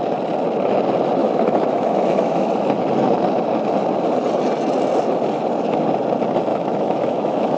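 Steady rushing road noise of travelling along a street, with no clear engine tone standing out.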